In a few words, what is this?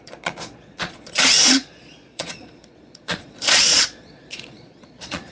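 impact driver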